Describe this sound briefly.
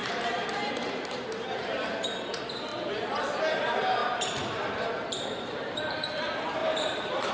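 Basketball being dribbled on a hardwood gym floor, with the crowd's chatter and players' voices in the gymnasium throughout.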